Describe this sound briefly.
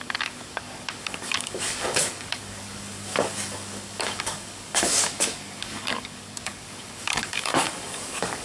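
Irregular soft clicks, taps and rustles from someone moving about with a handheld camera, over a faint steady hum.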